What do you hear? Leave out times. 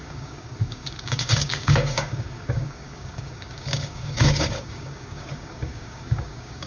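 Chef's knife cutting greens and a green chili on a wooden cutting board: irregular sharp knocks of the blade against the board over a steady low hum.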